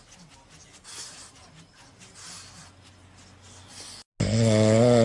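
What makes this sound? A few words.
dog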